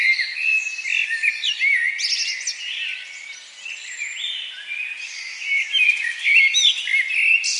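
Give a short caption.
Dense chorus of small birds chirping and twittering: many short, overlapping chirps sliding up and down in pitch, starting abruptly just after the opening.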